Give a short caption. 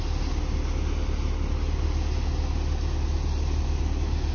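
Tractor-driven Vardhman thresher running steadily under load while threshing. The thresher's drum and fans spin with the tractor's engine in a loud, steady, unchanging hum.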